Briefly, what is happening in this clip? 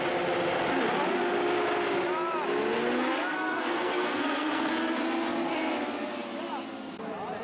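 Several autocross race cars running together, their engines revving up and dropping back again and again through gear changes, with more than one engine heard at once.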